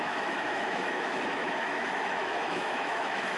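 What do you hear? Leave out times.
Passenger train running on the rails, heard from inside the rear end of the last coach: a steady, loud noise of wheels on track.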